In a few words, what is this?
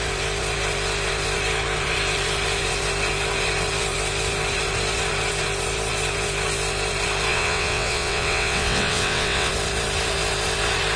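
hot air gun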